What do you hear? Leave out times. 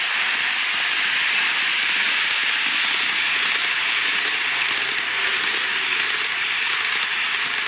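TOMIX N-gauge model trains running on plastic track, their wheels and motors making a steady rushing hiss.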